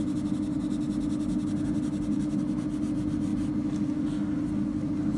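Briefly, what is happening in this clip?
Coloured pencil scratching on paper in continuous back-and-forth shading strokes, blending tone out, over a steady low hum.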